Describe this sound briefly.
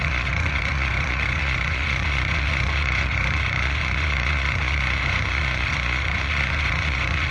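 Boat motor running steadily under way, with the rush of water and wash from the wake.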